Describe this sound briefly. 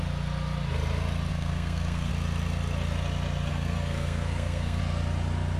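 Engine of a Magnatrac compact crawler backhoe running steadily as the machine drives.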